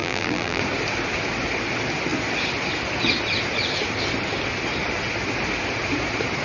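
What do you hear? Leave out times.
Steady rain falling on the surface of a lake, an even hiss of drops on water.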